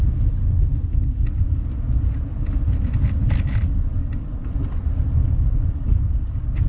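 Steady low rumble of road and wind noise on a camera riding along a street, with scattered light ticks and a brief hiss about three and a half seconds in.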